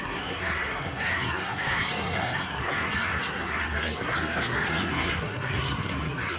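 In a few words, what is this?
crow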